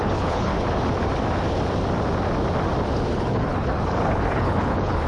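Wind rushing over the microphone of a moving Kawasaki Versys-X 300 motorcycle, its parallel-twin engine running underneath; a steady, unbroken noise.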